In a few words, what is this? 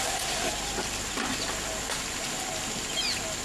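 elephant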